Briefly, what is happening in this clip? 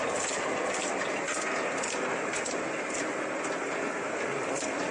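Cashew nut cutting machine running, with a steady mechanical clatter and many sharp cracks as the cashew shells are cut.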